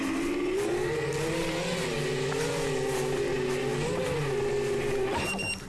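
7-inch FPV quadcopter's brushless motors and propellers whining at a steady hover, the pitch wavering slightly as the throttle shifts. The whine cuts off abruptly about five seconds in as the quad drops to the ground.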